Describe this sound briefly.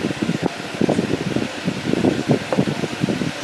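Frequent light knocks, taps and rustles of plastic pipe pieces and lens parts being handled on a table, over a steady fan-like hum.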